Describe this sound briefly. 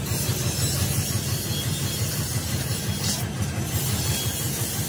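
Gas cutting torch running with a steady hissing roar as its flame is played on a steel pipe, over a steady low rumble.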